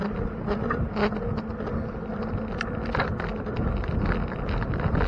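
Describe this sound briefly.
Riding noise from a bicycle: a steady rumble with a faint buzzing hum and many small rattling clicks.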